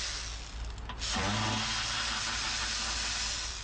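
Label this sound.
cordless ratchet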